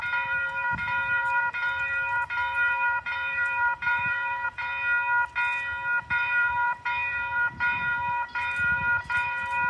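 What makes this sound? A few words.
passing train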